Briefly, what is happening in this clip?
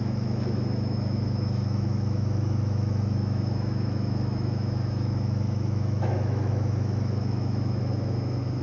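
Crane machinery lifting a packed machine on a strap.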